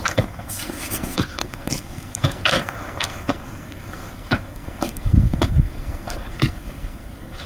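Irregular sharp clicks and knocks, with a low thud about five seconds in.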